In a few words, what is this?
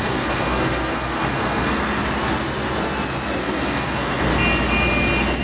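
wheel loader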